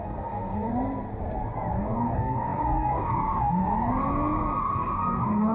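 BMW E46 drift car's engine heard from inside the cabin, revving up in separate rising surges four times as the throttle is worked through a drift, over a steady hiss of sliding tyres.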